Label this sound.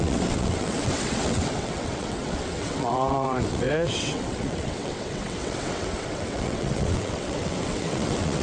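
ocean surf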